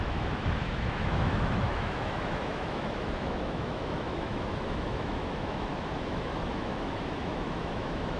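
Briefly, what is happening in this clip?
Steady rushing of the Skógá river's falling and flowing water.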